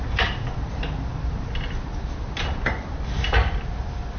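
Irregular light metallic clicks and knocks from hand tools against metal, about six in a few seconds, as a Subaru STI R180 rear differential is fitted from underneath the car. A faint low hum runs underneath.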